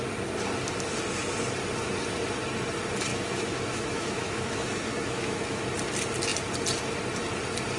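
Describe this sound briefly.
A spatula stirring and scraping through vegetables and chicken giblets in a wok of simmering curry, with a few sharp clicks against the pan, over a steady rushing noise.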